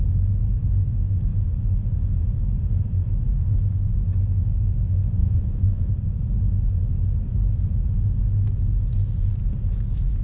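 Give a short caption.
Steady low rumble of road and engine noise inside a moving car's cabin.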